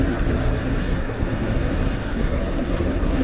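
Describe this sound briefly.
Yamaha Fazer 150's single-cylinder four-stroke engine running at a steady high cruising speed on the road, its note held level throughout, under heavy wind rush on the camera's microphone.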